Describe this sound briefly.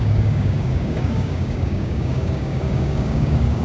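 Freight cars rolling over a railroad overpass bridge: a steady low rumble.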